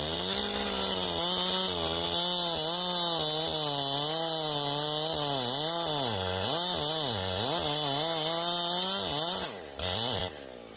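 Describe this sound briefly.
Chainsaw running slowly.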